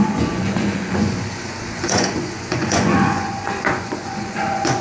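A ladle stirring and scraping a thick grated-coconut and jaggery filling in a metal kadai, with four sharp knocks of the ladle on the pan in the second half.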